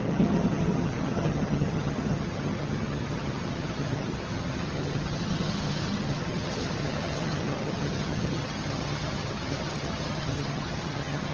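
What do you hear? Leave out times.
Steady rain storm with thunder.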